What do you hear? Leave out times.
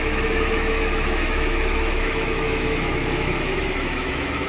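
Diesel engine of a Dynapac single-drum road roller running steadily as the machine drives over the soil.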